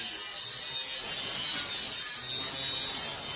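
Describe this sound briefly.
Electric angle grinder with an abrasive disc grinding the steel of a billhook blade made from a chainsaw guide bar: a steady, loud, hissing grind with a motor whine that wavers in pitch.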